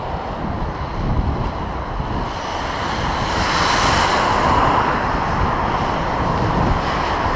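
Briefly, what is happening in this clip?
Wind buffeting an action camera's microphone on a moving bicycle, a constant low rumble.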